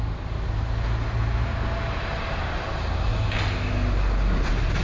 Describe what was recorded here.
In the square of the temple, Bird call, Garbage truck arrived, traffic sound, Primary school information broadcast, Binaural recordings, Sony PCM D100+ Soundman OKM II